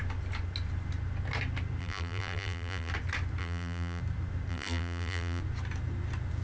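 Small plastic clicks and taps of Lego pieces being handled, with one sharper click a little under five seconds in.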